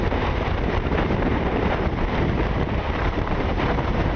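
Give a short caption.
Heavy wind buffeting the microphone over the running engine of a Suzuki Bandit motorcycle riding along at speed.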